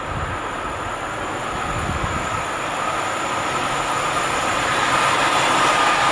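Siemens Eurosprinter E189 electric locomotive hauling a container freight train through a station at speed, its wheel and rail noise growing steadily louder as it approaches. A thin steady whine comes up in the noise from about two and a half seconds in.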